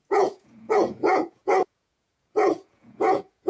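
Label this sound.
dog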